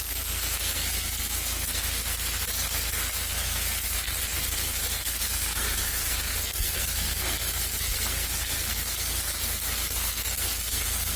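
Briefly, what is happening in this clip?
Rain falling steadily, a soft even patter with scattered sharper drop ticks, over a low steady rumble.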